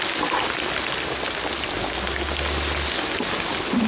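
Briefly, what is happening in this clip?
Battered chicken wings deep-frying in a wok of hot oil.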